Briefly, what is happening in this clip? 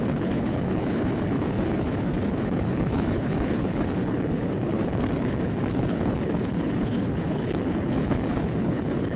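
Steady wind buffeting the microphone, mixed with road rumble, from a camera on a small open vehicle riding along a street.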